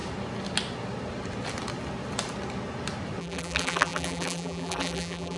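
Plastic bag of shredded cheddar cheese crinkling as it is handled and shaken out over food: scattered sharp rustles, with a quick flurry of crinkles about four seconds in, over a steady low background hum.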